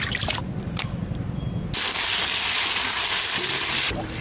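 Water splashing as hands wash pabda fish in a steel bowl, then, about two seconds in, loud sizzling of tomato and green chilli frying in oil in a wok, which cuts off suddenly after about two seconds.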